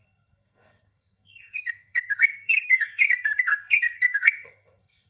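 Yellow-vented bulbul (trucukan) singing a rapid chattering phrase about three seconds long: a string of bubbly notes, each falling in pitch, about three a second. A short single call follows near the end.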